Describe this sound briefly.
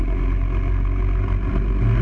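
Single-cylinder four-stroke Briggs & Stratton World Formula kart engine running hard, heard onboard. Its pitch rises and falls with the throttle through the corners and straights.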